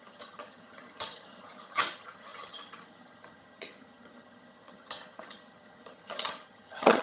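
Irregular clicks and clatters as a circuit board held by plastic latch pins is worked loose and knocks against the metal chassis of an AMI-Rowe R-88 jukebox amplifier. The loudest knock comes about seven seconds in.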